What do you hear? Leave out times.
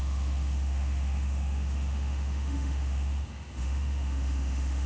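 Heavy diesel engine of earthmoving machinery running steadily at an even pitch, with two brief dips in level.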